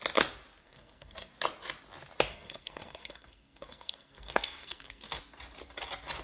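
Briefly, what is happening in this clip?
Trading card packaging opened by hand: the cardboard box and foil wrappers tear and crinkle, with scattered sharp clicks and rustles as packs and cards are handled.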